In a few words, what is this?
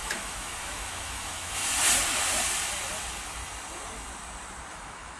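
steam locomotive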